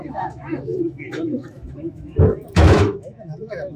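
Voices of people talking in the background, then a loud, sudden clatter about two and a half seconds in, lasting about half a second.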